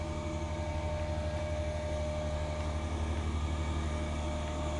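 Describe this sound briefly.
Steady, loud, low machine hum with a few constant tones above it, as from heavy machinery running continuously.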